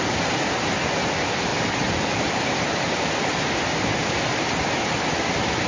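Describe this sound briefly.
A small waterfall pouring over a weir into a fast river: loud, steady rushing of falling and churning water.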